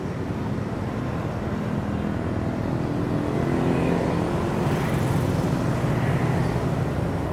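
Road traffic running steadily, with a vehicle engine passing close and swelling in pitch and level about halfway through.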